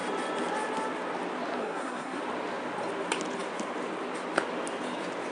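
Hands patting and spreading dry flour over a stone rolling board: a quiet steady hiss with two faint taps, about three and a half and nearly four and a half seconds in.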